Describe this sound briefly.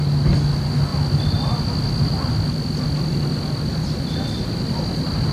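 Crickets trilling steadily in the background, one continuous high-pitched note.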